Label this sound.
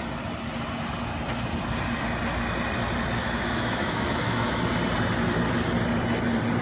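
ambient noise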